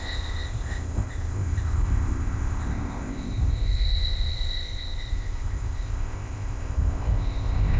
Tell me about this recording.
Summer noon, Close to the road in the woods, Insects acoustic rhythm contrast roadside traffic noise, Binaural recordings